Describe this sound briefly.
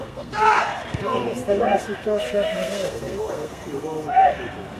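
Men shouting and calling out across an outdoor football pitch during play.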